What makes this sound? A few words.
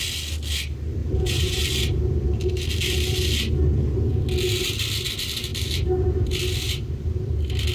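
straight razor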